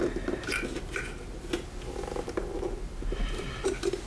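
Scattered small clicks and rubbing of plastic as a Molex power connector is worked back and forth to pull it off an optical drive.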